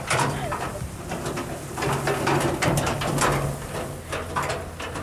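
Wooden two-wheeled hand cart rattling and knocking as it is pulled over a rough dirt track, in irregular short clatters.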